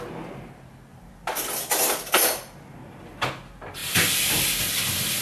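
A few short clatters of cutlery as a spoon is fetched, a click, then a kitchen tap running steadily, starting about four seconds in.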